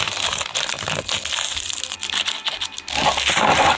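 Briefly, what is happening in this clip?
A spatula scraping and folding milk powder into a sticky, creamy mixture in a glass bowl, in quick rough strokes.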